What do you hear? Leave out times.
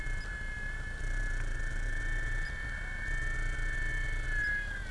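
Small electric RC helicopter's motor whining, a steady high tone that wavers slightly with the throttle.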